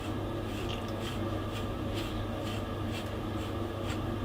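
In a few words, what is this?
dog brush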